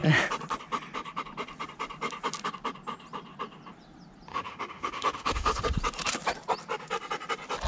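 Golden retriever panting hard and fast, about five breaths a second, after a steep climb, with a short break in the panting a little past halfway.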